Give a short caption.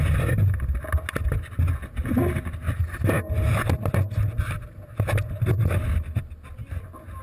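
Wind rumbling on an action camera's microphone, mixed with knocks and scrapes as the camera moves against the steel frame of a bridge.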